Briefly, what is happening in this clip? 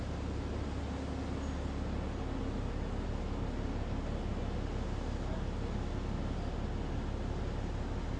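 Wind blowing across the microphone over a steady wash of harbour water.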